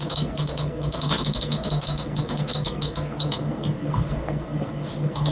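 A rapid run of computer-mouse clicks, about eight a second for nearly four seconds, then a couple more near the end, over a faint low hum.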